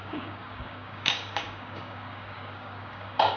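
Stainless steel potato ricer clacking as it is worked: four sharp metallic knocks in two pairs, over a faint steady low hum.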